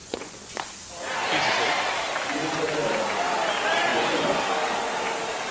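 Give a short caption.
Tennis rally on a clay court.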